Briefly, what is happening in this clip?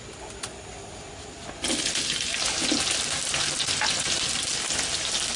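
Chopped mushrooms frying in a pan.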